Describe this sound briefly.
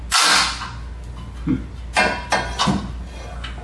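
Sharp metallic clanks from tools and fittings on an exhaust pipe's flange bolts while the 19 mm nuts are fitted.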